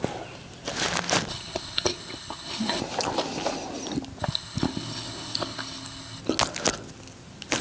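Chewing and mouth sounds of a person eating with his fingers, picked up close by a clip-on microphone, with small clicks and handling noises. A single sharp click about two-thirds of the way through is the loudest sound.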